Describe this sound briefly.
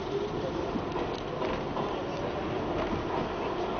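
Bombardier R62A subway car accelerating away from a station, heard from inside the car.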